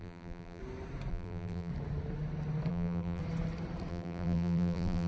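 City bus running, heard from inside the cabin: a steady drone with road noise that rises slowly in pitch and grows louder as the bus gathers speed, loudest about four and a half seconds in.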